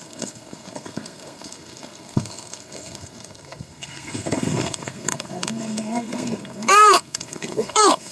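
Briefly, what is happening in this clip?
Scattered knocks and clatters of broken blocks and timber being handled while rubble is cleared.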